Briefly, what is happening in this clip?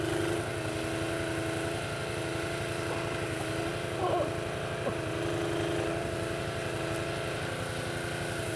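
Small engine on an ATV-mounted Jussi 400 hydraulic grapple crane running steadily while the crane works. Its note shifts briefly several times as the hydraulics take load.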